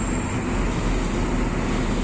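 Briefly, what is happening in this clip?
Heavy diesel truck engines running on the enclosed steel car deck of a ro-ro ferry as a heavily loaded truck drives slowly off the ship.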